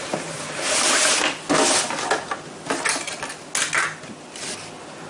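Cardboard kit box being opened and its contents pulled out: paper plans and a plastic bag of small plastic parts rustling and sliding, with a few light clicks and clatters in the second half.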